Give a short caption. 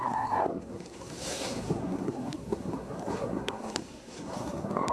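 Skis sliding and scraping over packed snow.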